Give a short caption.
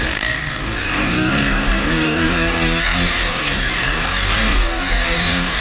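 Motocross dirt bike engine heard from the rider's onboard camera, revving up and easing off again and again as it accelerates and changes gear, over a steady low wind rumble on the microphone.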